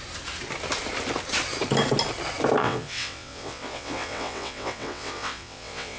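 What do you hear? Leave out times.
Handling noises from a plastic dye bottle being opened and worked over a small stainless steel saucepan: scattered clicks, taps and rustles.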